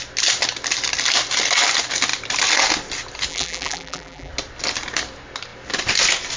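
Foil wrapper of a 2020 Certified football card pack being torn open and crinkled by hand: irregular crackling, loudest about two and a half seconds in.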